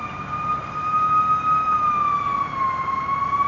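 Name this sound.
siren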